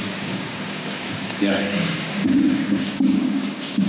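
Indistinct speech from a man close to a microphone, starting about one and a half seconds in, with a brief knock a little after three seconds.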